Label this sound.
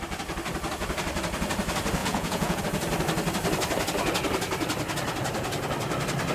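steam locomotive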